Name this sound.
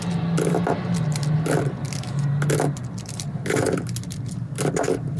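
pencils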